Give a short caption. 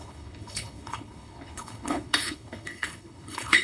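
Metal fork and knife clinking and scraping irregularly on a plate while spaghetti is twirled and eaten, with eating sounds in between.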